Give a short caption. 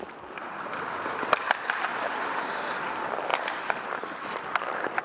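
Ice hockey skate blades carving and scraping on rink ice, with sharp clicks of sticks and puck scattered through it.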